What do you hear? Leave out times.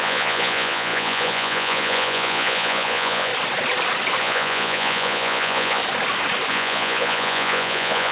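Forest ambience: a steady rush of running water under a high, evenly pulsing insect trill.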